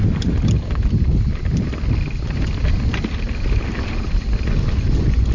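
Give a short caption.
Mountain bike riding a trail: wind buffeting the action-camera microphone over the tyres' rolling noise, with scattered sharp clicks and rattles.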